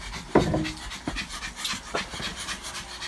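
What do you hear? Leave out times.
Pomeranian panting, with several louder knocks and scuffles.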